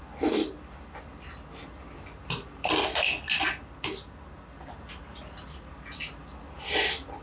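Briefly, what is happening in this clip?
Close-up wet slurping and eating mouth sounds from a person eating shwe yin aye, a Burmese coconut-milk dessert with soaked bread and jelly strands: short, loud slurps and chews come in separate bursts.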